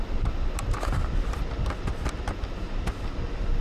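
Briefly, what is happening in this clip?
Computer keyboard typing: keys are struck in irregular clicks, some single and some in quick runs, as an email address is entered into a login field.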